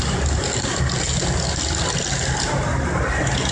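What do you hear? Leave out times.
Diesel engine of an Aizu Railway AT-700/AT-750 railcar running with a steady low rumble as the train creeps into the platform.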